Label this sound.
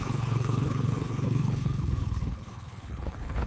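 motorcycle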